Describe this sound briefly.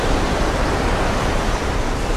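Steady rushing noise with a deep rumble underneath, an ambient soundscape background with no distinct events.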